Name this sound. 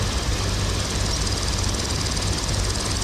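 insects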